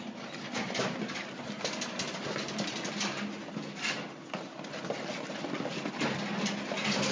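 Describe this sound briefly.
Pigs grunting while piglets jostle about, with many sharp clicks and knocks of hooves and bodies on the slatted floor and metal crate bars.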